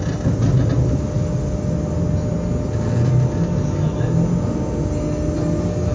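SNCF Z 20500-series (Z2N) double-deck electric multiple unit standing at the platform, its onboard equipment humming steadily with a constant mid-pitched tone over a low rumble, slowly growing louder.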